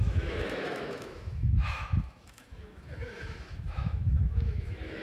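Low rushing rumble of a man riding a large pendulum, swelling and fading with each swing, with noisy breathing.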